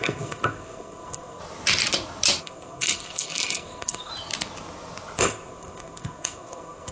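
Plastic K'nex pieces being handled and fitted together: scattered light clicks and rattles, with one sharp click about five seconds in.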